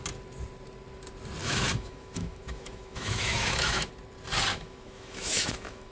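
Sliding glass doors of a terrarium scraping along their frame track in four strokes, the longest about halfway through, with a sharp click near the end.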